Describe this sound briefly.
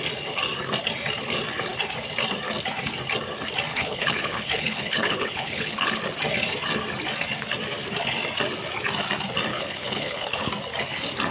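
Milk squirting from a cow's teats into a plastic bucket during hand milking, a continuous rapid splashing of jets into the milk already in the pail.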